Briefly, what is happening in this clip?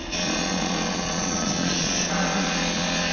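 CNC wood turning lathe spinning a wooden blank while its double blades cut it into a turned spindle. A faint high whine comes first.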